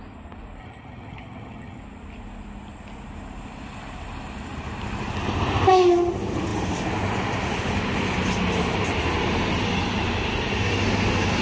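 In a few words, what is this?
train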